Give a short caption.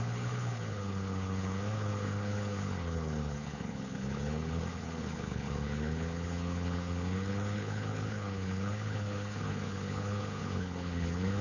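Hydraulic pump drive of a 1/8-scale Cat 390F RC excavator running without a break, its pitch dipping and recovering again and again as the boom, arm and bucket work under load while digging.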